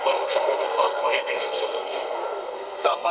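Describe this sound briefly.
Film soundtrack played from a computer's speakers and picked up by a phone: faint, muffled voices over a steady hiss.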